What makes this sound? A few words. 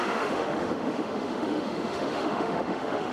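steam train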